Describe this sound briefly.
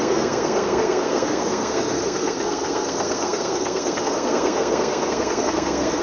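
Ridable miniature railway train running along its track: a steady rumble of wheels on rail, with a steady high hiss above it.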